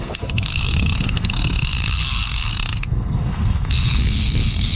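Trolling reel's drag paying out line with a steady high whirring buzz as a hooked fish runs, taking line off the spool. The buzz breaks off for about a second near the middle, then starts again.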